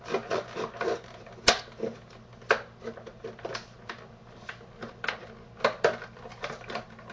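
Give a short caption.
Hard plastic blister packaging being worked open: irregular crackling, snapping and clicking of stiff plastic, over a steady low hum.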